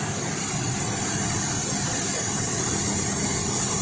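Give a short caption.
Steady drone of machinery running inside the cargo hold of a Boeing C-17A Globemaster.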